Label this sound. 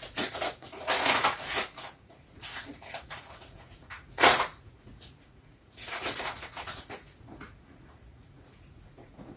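vinyl sheet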